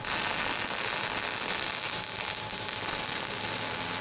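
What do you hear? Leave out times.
Electric arc welding on a steel bucket frame, building up weld.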